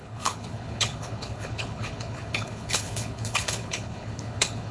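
Close-miked eating sounds: scattered sharp clicks and crunches of chewing and lip smacking while biting a fresh jalapeño and working snow crab legs. A short hummed moan begins right at the end.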